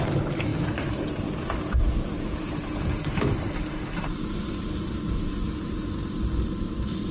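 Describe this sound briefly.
Cooking sounds.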